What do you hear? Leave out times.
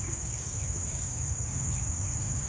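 A steady, high-pitched insect chorus trilling without a break, over a low rumble.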